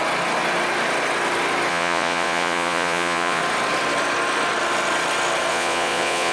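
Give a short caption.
Simplicity Legacy garden tractor's engine running steadily as the tractor is driven across grass, at an even level throughout.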